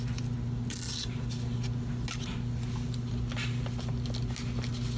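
Washi tape being trimmed against the edge of a plastic gift card: one short rasping tear about half a second in. Scattered light taps and clicks of paper and card being handled follow, over a steady low hum.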